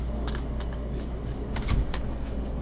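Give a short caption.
Scattered light clicks and soft plastic rustling as trading cards and a clear plastic card sleeve are handled in gloved hands, over a faint steady low hum.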